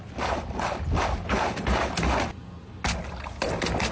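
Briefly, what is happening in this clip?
A slab of ice being cracked and broken apart by hand.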